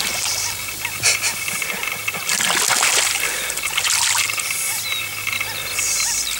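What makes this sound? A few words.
water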